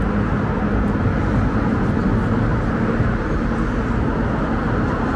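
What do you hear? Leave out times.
Steady city road traffic.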